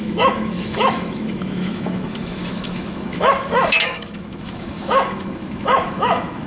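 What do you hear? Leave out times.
Dog giving short, high yelping barks with an up-and-down pitch, coming in ones, pairs and a quick run of three.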